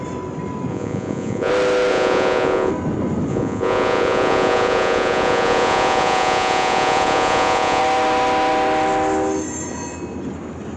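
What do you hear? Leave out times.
Diesel freight locomotive's air horn sounding a chord for a grade crossing.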